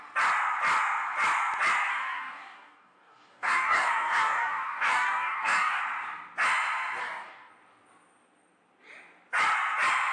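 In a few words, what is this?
dog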